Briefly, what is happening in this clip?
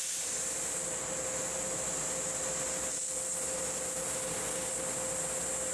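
Tanaka LMX-IIZ 6 kW laser cutter cutting 3/4-inch mild steel: a steady loud hiss from the cutting head, with a steady mid-pitched tone underneath.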